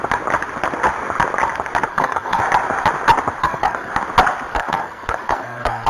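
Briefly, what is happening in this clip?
Hooves of two horses, an Arabian and a Friesian, clip-clopping on a tarmac lane at a brisk pace.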